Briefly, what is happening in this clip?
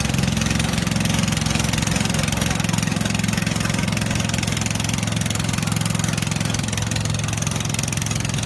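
Small long-tail boat engine driving a propeller shaft. It starts as a slow, distinct putting that quickens.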